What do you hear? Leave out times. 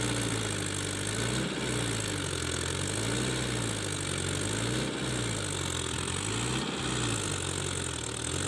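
Tractor diesel engine running steadily.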